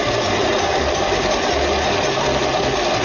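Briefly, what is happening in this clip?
Electric stand mixer running steadily on its lowest speed, its flat beater working flour and water into a bread dough.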